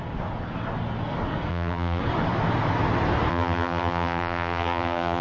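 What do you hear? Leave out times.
A vehicle passing on the wet city street.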